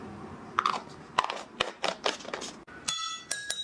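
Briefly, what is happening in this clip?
Light clicks and knocks of a plastic lid being pressed onto a small cup.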